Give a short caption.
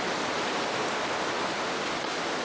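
Steady outdoor hiss.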